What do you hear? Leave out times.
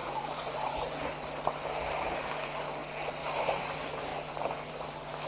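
African elephant herd at a waterhole: scattered short, sharp sounds from the jostling elephants.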